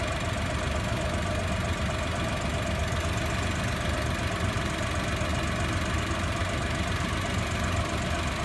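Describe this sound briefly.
Honda Acty HH5's three-cylinder engine running steadily, heard close up through the open engine hatch, with a steady whine over the engine noise.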